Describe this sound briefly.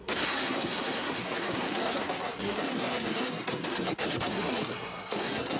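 Gunfire from infantry rifles in a night firefight.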